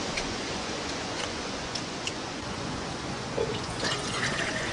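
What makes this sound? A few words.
knife carving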